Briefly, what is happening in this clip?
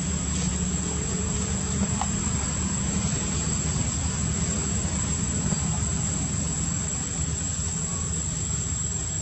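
Steady high insect drone over a low steady rumble.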